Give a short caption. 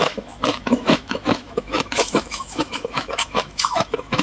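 Freezer frost being bitten and chewed close to a clip-on microphone: rapid crackly crunching throughout.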